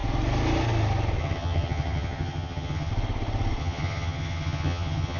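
Royal Enfield Himalayan motorcycle's single-cylinder engine running steadily with a low, even beat.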